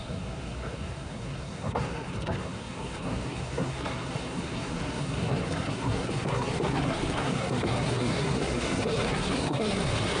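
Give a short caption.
Narrow-gauge steam train passing close.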